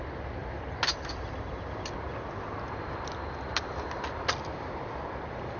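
Sharp clicks of a wooden-stocked rifle being handled, three times: once about a second in, the loudest, then twice close together past the middle. Under them runs a steady low outdoor rumble.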